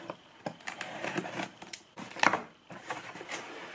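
A cardboard shipping box being opened by hand: its packing tape pulled and its flaps lifted, making rustling, scraping and sharp clicks of cardboard. The loudest scrape comes about two and a half seconds in.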